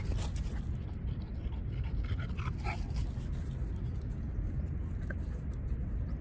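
Dogs panting close to the microphone, with a few short whines about two and a half seconds in, over a steady low rumble.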